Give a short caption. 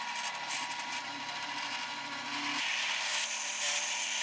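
Benchtop drill press running and boring through laminated plywood.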